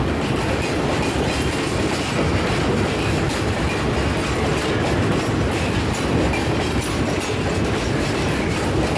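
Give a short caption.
Freight-car wheels clattering over the rails as a train rolls past close by. After a sudden cut, a locomotive horn sounds several blasts.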